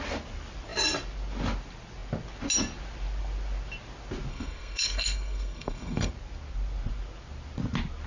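Metal hand tools clinking and knocking as they are handled and picked up, about half a dozen separate sharp clinks, over a low steady hum.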